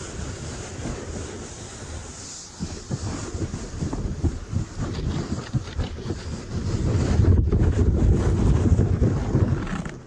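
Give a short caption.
Kayak hull sliding fast down a snowy slope: a steady hiss and scraping rumble of snow under the hull, with wind buffeting the deck-mounted microphone.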